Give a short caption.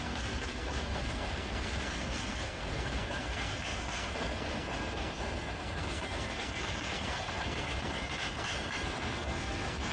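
Freight wagons rolling past close by in a long train, a steady loud rumble with the wheels clattering over the rail joints.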